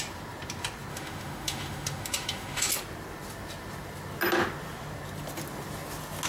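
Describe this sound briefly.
Scattered clicks and knocks of gloved hands handling parts around a Ford Duratec-HE engine's throttle body.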